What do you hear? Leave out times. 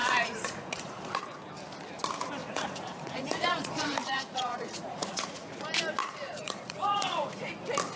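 Pickleball paddles hitting a plastic ball: sharp pops at irregular intervals throughout, over a background of players' voices.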